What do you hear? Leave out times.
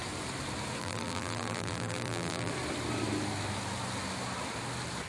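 Road traffic going by, with a steady hiss.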